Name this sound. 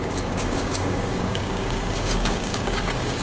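handling clicks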